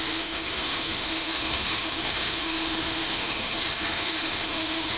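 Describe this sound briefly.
Electric angle grinder grinding the weld joint of a P22 alloy-steel pipe, running steadily with a high whine.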